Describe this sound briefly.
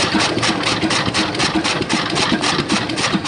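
A 12 hp single-cylinder stationary diesel engine running a belt-driven chaff cutter with a fast, even beat.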